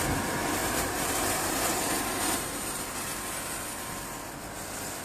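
Electric inflatable blower running: a steady rush of air with a motor whine held at one pitch, which fades out about four and a half seconds in.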